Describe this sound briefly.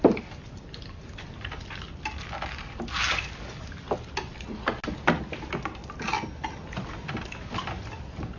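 Mealtime clatter: dishes, cups and spoons knocking and clinking at irregular moments, with a low murmur of voices underneath.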